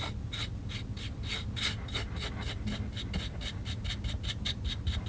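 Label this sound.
paintbrush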